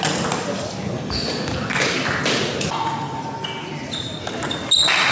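Table tennis balls clicking off bats and table, with short high pings, in a large sports hall. About four and a half seconds in, loud applause starts.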